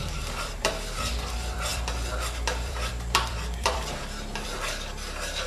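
A metal spoon stirring a slurry into boiling sauce in a stainless steel saucepan, clinking against the pan several times about a second apart, over a steady sizzle of the hot sauce and griddle. The sauce is being thickened.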